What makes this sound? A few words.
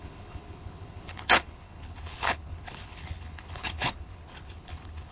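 match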